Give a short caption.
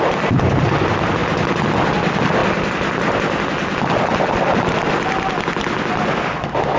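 Blank-firing rifles and machine guns in a sustained exchange: a dense, continuous crackle of overlapping shots and bursts.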